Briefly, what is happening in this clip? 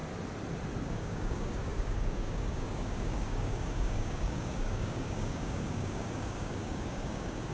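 Steady rush of river water pouring over a dam spillway and through the rocky rapids below it, with a low wind rumble on the microphone.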